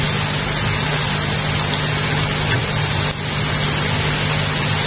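Sliced onions sizzling steadily in hot oil in an aluminium pot, a high hiss over a steady low hum.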